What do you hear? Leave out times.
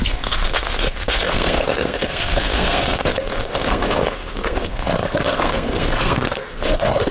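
A person biting and chewing crunchy white freezer-frost ice: a loud, unbroken run of crisp crunches.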